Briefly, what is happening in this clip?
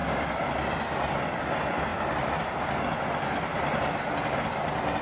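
A long freight train of high-sided hopper wagons passing close at speed, the wheels clattering and rushing steadily on the rails.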